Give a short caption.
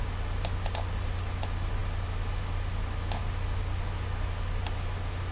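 Computer mouse clicking, about eight separate clicks at irregular intervals, two of them in quick succession like a double-click, over a steady low hum.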